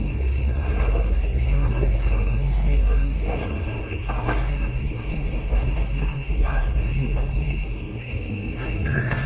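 Crickets chirping steadily in a dense night chorus, with a low rumble and a few faint knocks underneath. A steady high tone comes in near the end.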